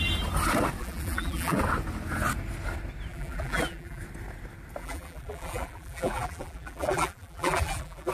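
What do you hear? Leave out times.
Flattened plastic lay-flat irrigation pipe crackling and rustling as it is unrolled and dragged out over grass, with footsteps, in irregular sharp crinkles and knocks.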